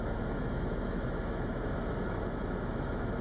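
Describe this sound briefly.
Cabin noise of a Eurocopter EC130 Ecostar tour helicopter in flight.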